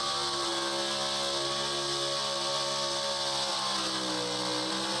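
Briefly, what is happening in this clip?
Pro Stock 4x4 Chevrolet pulling truck's engine at full throttle dragging a weight-transfer sled.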